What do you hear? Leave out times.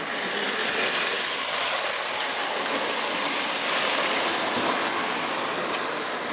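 Lionel O gauge electric model train running on three-rail metal track.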